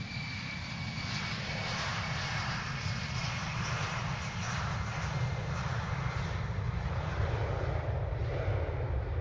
The track was recorded at one of the last visits of a soviet Tupolev TU-154M to Prague-Ruzyne airport. The plane was owned by Slovakia Government at that time. By Dec 31, 2017 the aircraft, which was the last active Tupolev TU-154 in EU at all, has been retired. After that the plane was not wrecked luckily, but went to aviation museum of Kosice, Slovakia :-) For recording I used a Canon EOS 6D with a mounted Sennheiser MK-400 (mono) mic.